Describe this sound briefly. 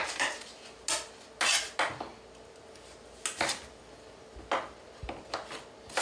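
Chef's knife chopping a carrot on a plastic cutting board.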